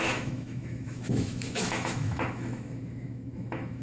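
A toddler scribbling on a whiteboard: a few short irregular knocks and scratches of the pen against the board, over a faint steady low hum.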